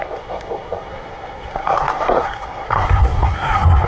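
Splashing and knocks as a hooked fish thrashes at the surface while it is hauled to the bank, loudest near the end, over the steady rush of the flowing river. In the first second, a bird calls in a quick run of short notes.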